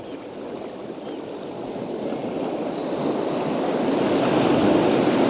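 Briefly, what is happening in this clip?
Ocean surf.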